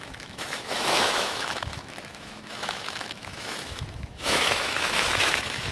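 Footsteps crunching through a thick layer of dry fallen leaves, each step a crackling rustle. Slow, unhurried steps: a loud one about half a second in, a lighter one near the middle, and a long loud one about four and a half seconds in.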